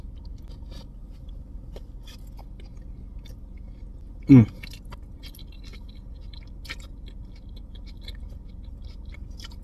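A person chewing food close to the microphone, a fried dumpling and glass noodles, with small wet clicks and crunches throughout. A brief loud vocal sound from the eater about four seconds in.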